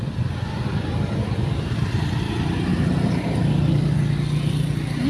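A motor engine running steadily nearby, its pitch stepping up about four and a half seconds in.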